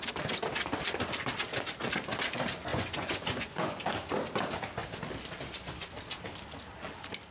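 Rapid footsteps of hard shoes running on a wet paved street, many sharp clicks a second, thinning out over the last couple of seconds.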